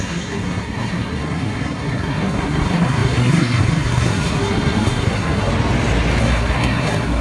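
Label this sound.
vehicle engine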